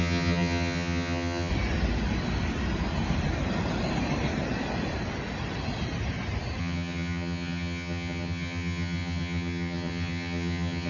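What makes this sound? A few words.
freight train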